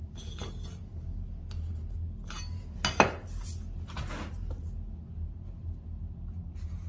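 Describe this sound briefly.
Vinyl planks and a speed square handled and set down on a plank floor while cut lines are marked with a marker: scattered clacks and taps with light scraping.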